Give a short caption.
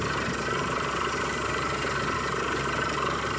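Borewell drilling rig running steadily and loud, its engine and drilling at the bore making a dense, even din as water and cuttings are flushed up out of the hole.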